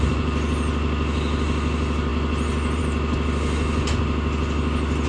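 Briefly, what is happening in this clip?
Steady low background hum, with a few faint clicks of small parts being handled.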